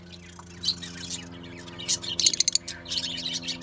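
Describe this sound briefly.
Rosy-faced lovebirds chirping and squawking in rapid, high-pitched bursts that overlap, almost without pause.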